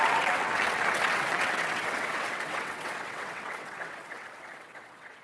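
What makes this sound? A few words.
crowd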